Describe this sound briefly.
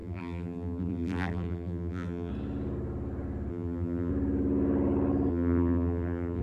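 A falling whoosh.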